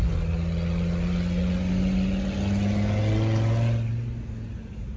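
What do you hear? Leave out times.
Land Rover Discovery 2's engine pulling under throttle, heard from inside the cabin.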